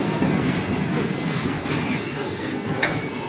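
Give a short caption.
Ro-Ro freight train of flat wagons loaded with lorries rolling past: a steady rumble of steel wheels on the rails, with occasional clacks at the rail joints.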